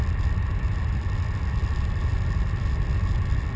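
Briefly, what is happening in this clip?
Grumman Tiger's four-cylinder Lycoming engine and propeller droning steadily on landing approach, heard inside the cockpit, with two steady mid-pitched tones over a deep rumble.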